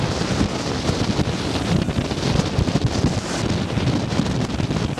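Strong wind buffeting the microphone over heavy storm surf breaking on the beach and against a rock jetty. A steady, loud rush of noise with an uneven low rumble.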